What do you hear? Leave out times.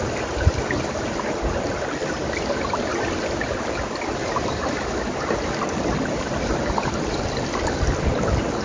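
Shallow mountain stream trickling and babbling over stones, faint and steady.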